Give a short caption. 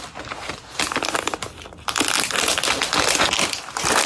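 Plastic snack packets crinkling and rustling as they are handled, in irregular bursts.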